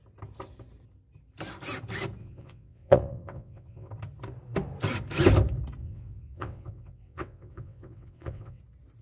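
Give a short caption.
Cordless drill driving the transmission mounting screws of an Easy 15 kg washing machine in repeated short bursts, about a dozen, with quiet gaps between. The screws are only being snugged in a crosswise order to centre the transmission on the plastic tub, not tightened.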